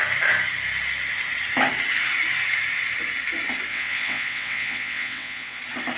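Prawn curry sizzling and simmering in a non-stick kadai, its gravy just thinned with a little water, as a spatula stirs it. A few sharp taps of the spatula against the pan stand out about half a second, a second and one and a half seconds in, with fainter scrapes and knocks after.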